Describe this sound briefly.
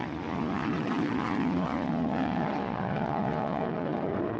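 Jet noise from a Blue Angels F/A-18 Hornet's twin turbofan engines as it passes low.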